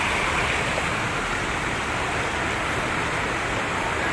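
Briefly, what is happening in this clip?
Muddy floodwater rushing steadily across a paved village street after a cloudburst.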